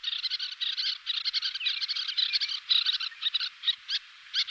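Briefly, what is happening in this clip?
Little terns calling.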